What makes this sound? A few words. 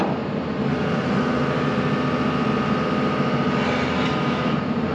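excavator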